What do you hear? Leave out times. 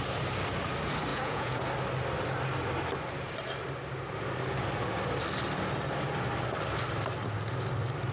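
A steady low hum under continuous, even background noise, with no single clear event standing out.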